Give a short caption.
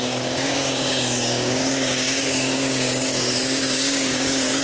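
Super Stock pulling tractor, a Ford/New Holland, running its turbocharged engine at full throttle down the track.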